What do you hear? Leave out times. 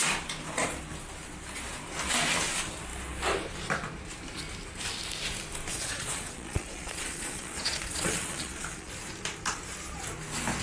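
Kittens' claws scratching and scrabbling on a cardboard box as they climb its walls, with scattered knocks against the cardboard.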